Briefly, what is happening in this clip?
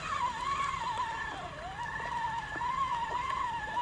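A motor drones with a wavering pitch.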